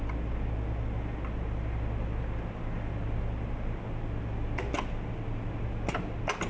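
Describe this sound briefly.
Automated stopcock assembly machine running.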